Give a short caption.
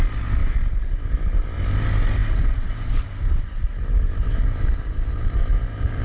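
Bajaj Pulsar NS200's single-cylinder engine under way, its pitch climbing as it accelerates and dropping at each upshift, several times over. Heavy wind rumble on the microphone from riding speed runs beneath it.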